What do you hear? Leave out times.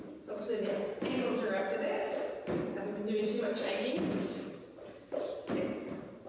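Sneakers stepping up onto and down off a Reebok aerobic step platform, making repeated thuds, with a voice heard over them.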